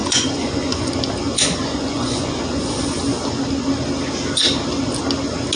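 Sharp mouth clicks and lip smacks, four of them spread over several seconds, while sipping a thick fruit smoothie through a straw, over a steady low hum.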